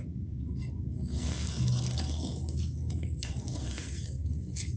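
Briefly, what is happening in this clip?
Handling noise: paper rustling and a few light clicks as a painting on stiff paper is held up and the phone is moved over it, over a low steady hum.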